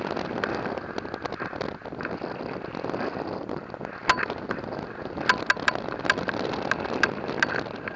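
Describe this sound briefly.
Airflow buffeting an action camera's microphone during paraglider flight: a steady rushing noise.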